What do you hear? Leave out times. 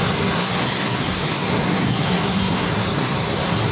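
Steady, loud industrial machinery noise in a blast furnace cast house: an even wash of noise with a faint steady hum underneath, unchanging throughout.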